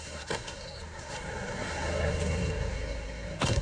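A motor vehicle's engine hum on the road, swelling to its loudest about two seconds in and easing off again, as a vehicle passes. A sharp knock sounds near the end.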